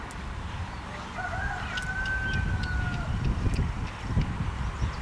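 A rooster crowing once: one long drawn-out call starting a little under one and a half seconds in and trailing off slightly lower in pitch, over a low rumble.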